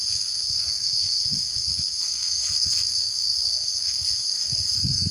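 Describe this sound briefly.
Steady high-pitched chorus of insects running throughout. Under it are soft, irregular low thumps and rustles of gear being handled and footsteps on dry leaf litter.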